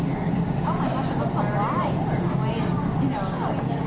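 Steady low rushing of a glassworker's gas bench torch heating a glowing gob of glass, unbroken through the whole stretch, with people's voices talking over it.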